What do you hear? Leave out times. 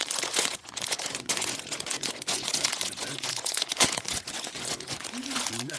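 Crinkling and tearing of a Funko Mystery Minis blind box and the foil wrapper inside, opened by hand.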